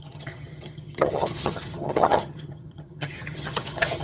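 Paper and packaging being handled and rustled, in a few short bursts.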